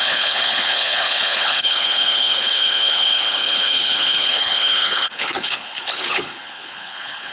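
Cordless heat gun blowing steadily with a thin, high whine over its fan noise while it shrinks heat-shrink crimp connectors on wiring. It cuts off suddenly about five seconds in, and two short, loud noises follow.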